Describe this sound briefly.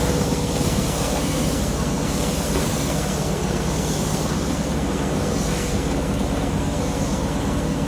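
Kobe Municipal Subway 1000 series and 3000 series trains standing at the platform with their equipment running.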